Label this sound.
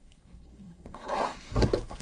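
shrink wrap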